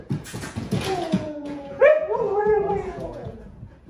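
Huskies whining and yowling: a falling whine about a second in, then a louder, wavering howl-like call about two seconds in that rises and falls in pitch, over some rustling.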